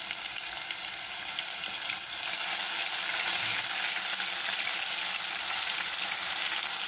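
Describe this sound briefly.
Ginger-garlic paste and whole spices sizzling in hot oil in a pan: a steady hiss with fine crackling. A spatula stirs them through the oil.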